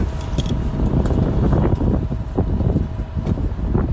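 Steady low rumble with wind buffeting the phone's microphone inside a helicopter cabin, under a faint steady whine. Voices murmur faintly now and then.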